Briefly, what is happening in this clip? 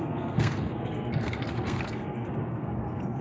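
Steady road and engine noise inside a moving vehicle's cabin.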